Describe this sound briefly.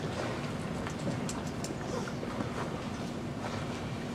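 Hushed room tone of a large seated audience.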